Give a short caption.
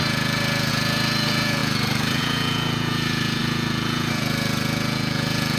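Small gas engine of a hydraulic log splitter running steadily, its note dipping and recovering a few times as it takes load.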